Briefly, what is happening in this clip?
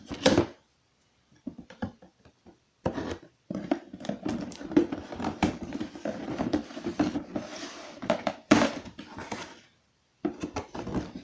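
Cardboard box being handled and opened by hand, with scattered knocks and scrapes of the cardboard.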